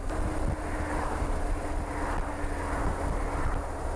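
BMW R1200RT motorcycle under way: steady riding noise of its boxer-twin engine's low drone mixed with wind noise on the microphone.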